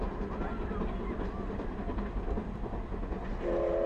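Japanese C11-class steam tank locomotive (C11 325) running toward the listener with its train, a steady rumble with light rail clicks. About three and a half seconds in, its steam whistle starts a loud, steady chord that carries on through the end.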